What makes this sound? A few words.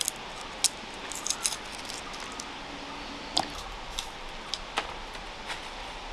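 knife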